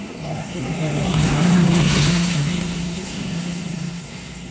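A motor vehicle passing by on a road, its engine and tyre noise swelling to a peak about two seconds in and then fading away.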